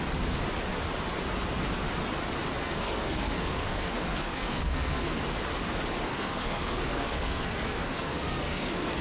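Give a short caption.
Heavy rain falling steadily on a roof, a dense even hiss with fine ticks of individual drops.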